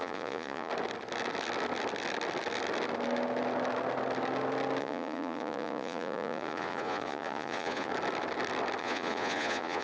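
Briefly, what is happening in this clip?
Porsche Boxster S (987) flat-six engine heard from inside the cabin while driven hard, its pitch climbing under acceleration and falling back at the gear changes, over steady road and wind noise.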